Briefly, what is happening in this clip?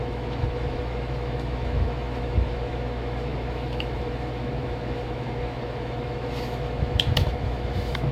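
Steady mechanical hum.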